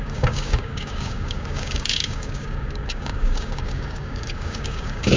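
Black plastic mailer bag crinkling and rustling as it is handled and slit open with a craft knife, with scattered small taps and scrapes, over a steady low hum.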